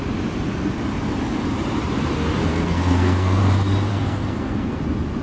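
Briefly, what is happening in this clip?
Steady road traffic noise.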